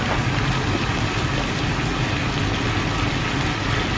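A saucepan of water at a rolling boil on a gas burner, bubbling steadily.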